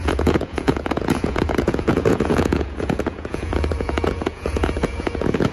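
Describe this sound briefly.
Fireworks display going off without a break: a dense barrage of rapid pops and crackling bangs.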